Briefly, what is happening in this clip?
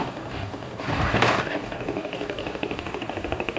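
Glass mason jar of water with a 3D-printed watering lid handled, flipped upside down and set down in an empty plastic plant tray.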